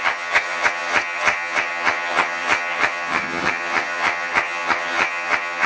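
Audience applauding, with sharp, evenly spaced claps about three a second standing out above the general applause.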